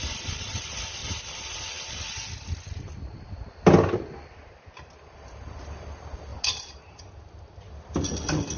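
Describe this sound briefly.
Hand tools working on a Can-Am Commander's V-twin engine: ratchet-like clicking and metal handling.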